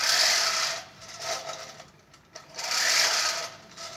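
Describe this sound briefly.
Manual push reel lawn mower cutting grass.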